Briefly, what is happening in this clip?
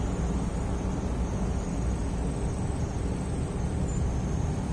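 A steady low hum and rumble of background noise, level throughout with no speech.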